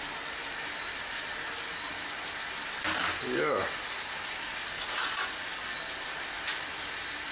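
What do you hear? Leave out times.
Food sizzling in hot oil in a cooking pot, a steady hiss.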